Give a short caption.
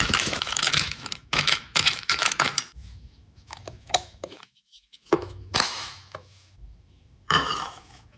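ASMR-style snack restocking: plastic packaging crinkling and tearing, and peanuts pouring and rattling into a small clear plastic container, with sharp clicks and knocks of the containers. The sounds come in separate stretches that cut off suddenly.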